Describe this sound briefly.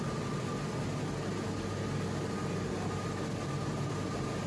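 Apple washing and milling machinery running in a cider press house.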